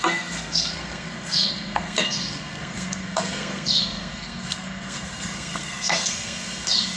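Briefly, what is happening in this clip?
Two wooden spoons tossing shredded green papaya salad in a ceramic bowl: irregular knocks and clinks of wood against the bowl, over a low steady hum.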